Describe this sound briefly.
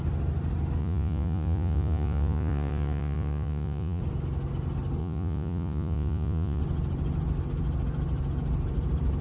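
Robinson R44 Raven helicopter's piston engine and rotor running steadily, heard from inside the cabin during a hover-taxi.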